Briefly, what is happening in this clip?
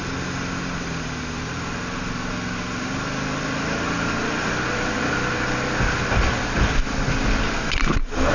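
A jet boat's Ford 460 V8 with a Berkeley jet pump running steadily, heard from inside the cabin.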